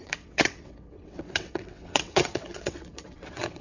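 Fingers picking at and tearing open a perforated cardboard advent calendar door: a run of irregular small clicks, scratches and tearing.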